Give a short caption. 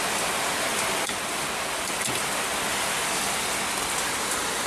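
A handful of clicks from the 1962 Chrysler 300's headlight switch as its pull knob is worked, over a steady rushing noise.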